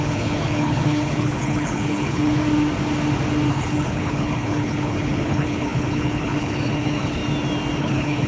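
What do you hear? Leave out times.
ATC CNC wood router's spindle cutting letters into a wooden board: a loud, steady run of spindle whine and cutting noise, with a low hum that keeps breaking on and off.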